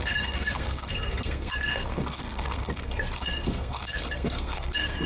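Chocolate-covered pretzels being eaten fast straight off a plate. Scattered crunches and chewing come with small clinks of pretzels against the plate.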